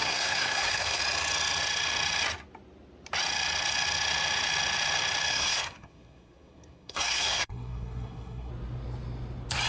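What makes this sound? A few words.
food chopper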